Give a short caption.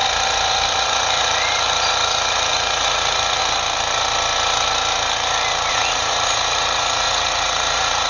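SteamCo STC01 model steam engine with an oscillating cylinder, running under steam with a fast, steady mechanical chatter.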